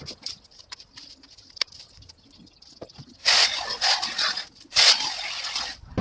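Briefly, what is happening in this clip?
Hedge branches and leaves rustling, with twigs cracking and snapping, as overgrown growth is cut and pulled out by hand.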